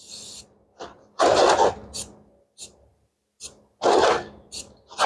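Aerosol spray-paint can hissing in three short bursts as red paint is sprayed onto a welded steel kickstand bracket, with a few faint ticks between the bursts.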